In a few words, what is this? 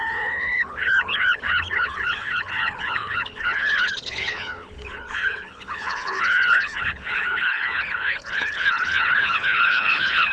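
geese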